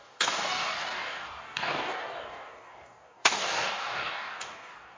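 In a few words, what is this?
shotgun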